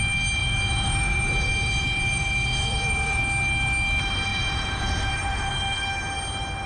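Embraer ERJ-170's GE CF34-8E turbofan engines heard from inside the cabin: a steady whine of several even high tones over a low rumble, easing a little about four and a half seconds in.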